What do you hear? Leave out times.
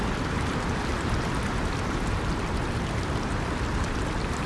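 Shallow river flowing: a faint, steady rush of water.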